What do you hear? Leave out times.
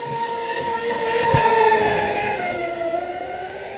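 Brushless-electric RC racing catamaran running flat out past the listener.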